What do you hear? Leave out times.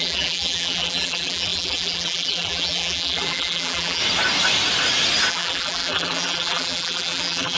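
Large flock of lesser whistling ducks calling: many overlapping high whistles in a dense, steady chorus, which shifts abruptly several times.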